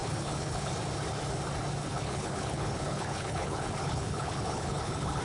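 A motor running steadily: a constant low hum with a hiss over it, unchanged throughout.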